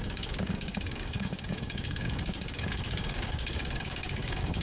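Wind buffeting the microphone of a body-mounted camera on a rider hanging from a canyon swing: a steady, loud rumble with constant flutter.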